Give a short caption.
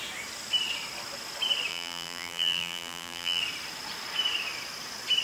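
Insects chirping and buzzing.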